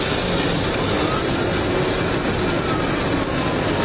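Steady, loud rumble of road, wind and engine noise inside a Ford patrol vehicle driving fast on a highway.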